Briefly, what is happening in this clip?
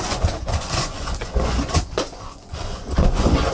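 Shrink-wrapped hobby boxes of hockey cards being pulled one after another out of a cardboard shipping case and set down on a table: cardboard and plastic wrap rubbing and scraping, with a series of light knocks as the boxes land and are stacked.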